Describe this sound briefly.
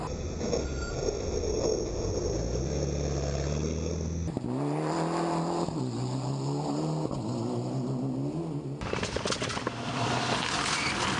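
Mitsubishi Lancer Evolution rally car's turbocharged four-cylinder engine accelerating hard on a rally stage, its pitch climbing and dropping again and again through gear changes.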